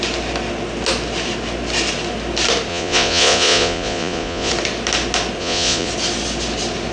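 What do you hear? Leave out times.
Scattered clicks, taps and light scraping of hands working inside a foam RC jet fuselage, pushing up on the electric ducted-fan unit to free it; the fan unit is not coming loose easily.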